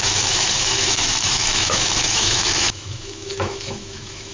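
Chopped ginger, garlic and green chillies sizzling loudly in hot coconut oil with popped mustard seeds. About two and a half seconds in, the sizzle drops away abruptly to a quieter fry, and a wooden spatula stirs them with short scraping strokes against the pan.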